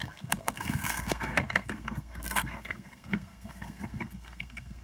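Cardboard packaging insert being handled and bent as earbuds and their cable are pulled free: irregular rustling, scraping and small clicks, with louder rustles about a second in and again about two and a half seconds in.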